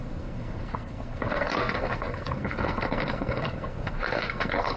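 Plastic bag of shredded cheese crinkling and rustling as the cheese is shaken out of it and scattered by hand. It starts about one and a half seconds in and goes on as an uneven run of crackles.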